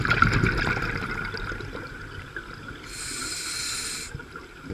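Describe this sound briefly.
Scuba diver breathing through a regulator: a hiss on each inhale.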